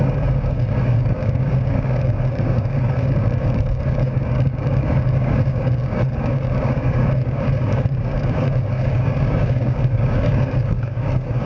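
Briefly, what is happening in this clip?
Steady rush of wind over a bike-mounted camera's microphone, with the hum of road-bike tyres on asphalt, riding at race speed in a pack.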